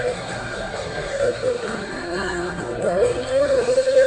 Sitting inside seating area, Shopping street sounds, The sound of the crowd, walking out of the rest area, Binaural recording, Zoom H6+ Soundman OKM II
Hsinchu County, Guanxi Township